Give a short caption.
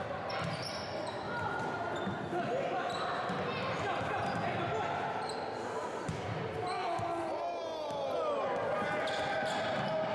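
A basketball being dribbled on a hardwood gym floor, with players and spectators calling out indistinctly over it.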